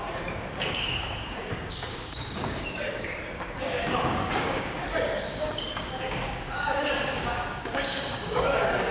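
Futsal balls being kicked and trapped on a wooden sports-hall floor, the thuds and bounces echoing in the large hall, over players' voices.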